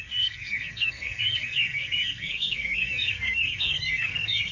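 Caged Chinese hwamei (Vietnamese họa mi) singing: a fast, unbroken run of varied, sliding whistled notes.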